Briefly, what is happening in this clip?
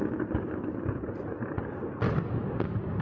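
Aerial fireworks barrage: a continuous rumble of overlapping bursts.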